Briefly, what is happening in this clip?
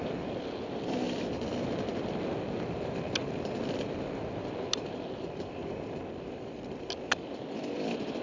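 Dirt bike engine running, revving up and easing off again several times over a steady rushing noise.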